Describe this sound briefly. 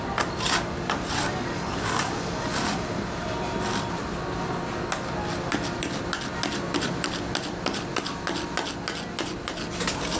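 Steel spatulas scraping, rubbing and tapping on a metal ice cream roll cold plate as the frozen cream mixture is spread and smoothed into a thin, even sheet.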